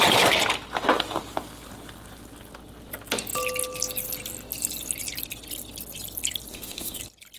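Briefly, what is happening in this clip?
Glue and water squeezed out of rubber balloons into a glass bowl: scattered soft taps.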